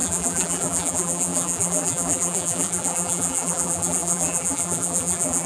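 A steady, high-pitched chorus of insects, pulsing rapidly and evenly.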